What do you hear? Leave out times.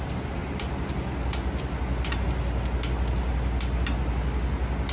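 Rhythmic clicking as a wrench turns back the adjuster of a Bendix air disc brake caliper to retract the pads.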